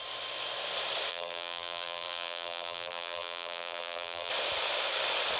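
Static hiss from a Midland NOAA weather radio's speaker, tuned to AM 1140 with no station coming through. The hiss is steady and even.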